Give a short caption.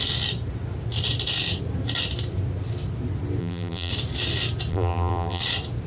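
Straight razor scraping through lathered stubble in many short, faint strokes at an irregular pace.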